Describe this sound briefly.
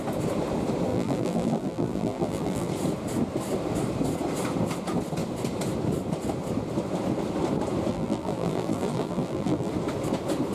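Loud, close rumble and clickety-clack of a train overtaking a rake of BCNA covered freight wagons on the adjacent track, with rapid clicks of wheels over rail joints.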